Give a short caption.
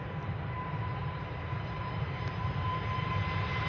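Airliner engines passing close by: a rumble with a high whine that grows louder.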